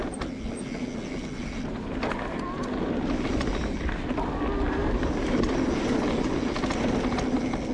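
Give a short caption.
Mountain bike rolling down a dirt trail.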